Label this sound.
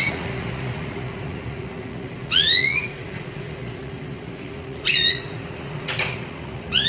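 canary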